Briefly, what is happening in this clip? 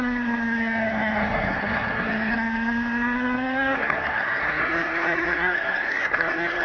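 Racing superbike engine heard from a camera mounted on the bike, running hard at track speed. Its note climbs in long rises as the bike accelerates and falls away as it slows for the corners, several times over.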